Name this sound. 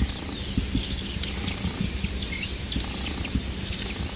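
bird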